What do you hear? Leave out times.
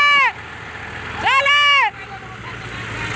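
Men shouting a string of loud, drawn-out calls, several in quick succession, over diesel tractor and excavator engines running.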